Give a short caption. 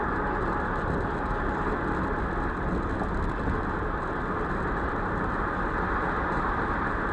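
Steady road noise of a vehicle cruising at freeway speed, tyres and wind running evenly.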